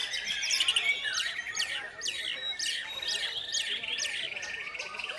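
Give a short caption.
White-rumped shama (murai batu) singing in a dense, unbroken run of rapid whistles, trills and chattering notes.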